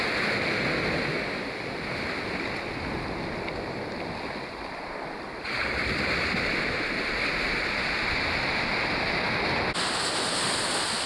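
Sea surf washing steadily onto the beach, with wind rushing over the microphone; the noise jumps louder suddenly about five and a half seconds in and again about nine and a half seconds in.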